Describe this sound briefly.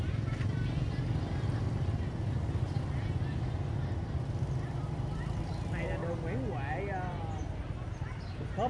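Motorbikes running slowly through a crowded street market: a steady low engine rumble throughout, with the voices of shoppers and vendors breaking in several times.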